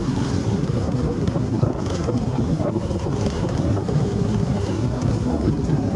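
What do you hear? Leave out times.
Engine of a road vehicle running on the move, with wind noise on the microphone.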